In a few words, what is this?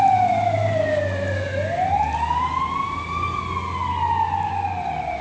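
fire engine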